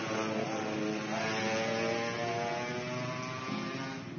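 A motor vehicle's engine passing on the street, its pitch drifting slowly, fading away near the end.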